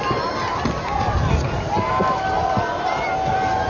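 Distant crowd of spectators shouting and cheering, many faint voices overlapping.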